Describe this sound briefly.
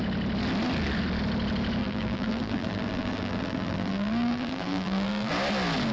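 Yamaha R1 sport bike's inline-four engine breathing through a Graves titanium full exhaust with a short muffler.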